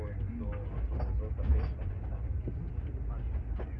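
Steady low rumble inside the cabin of an ATR 72-600 airliner on the ground, with faint murmuring of passengers' voices and a few light clicks.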